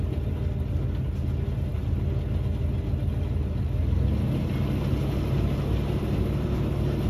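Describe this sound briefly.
1968 Dodge D300 tow truck's engine idling steadily.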